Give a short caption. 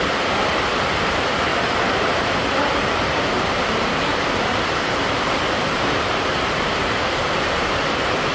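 Steady rushing noise of moving air from an electric fan, even and unbroken.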